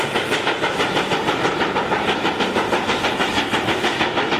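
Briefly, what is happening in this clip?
GWR Manor class 4-6-0 two-cylinder steam locomotive working under steam, its exhaust beating in a rapid, steady rhythm with hiss.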